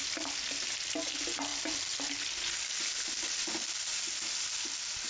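Sliced onion frying in hot vegetable oil in a frying pan: a steady sizzling hiss with scattered crackles. The sound cuts out for a moment near the end.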